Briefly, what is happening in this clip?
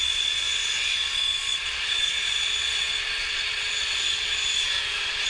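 Festool Kapex sliding mitre saw starting up and cutting through grey plastic soil pipe.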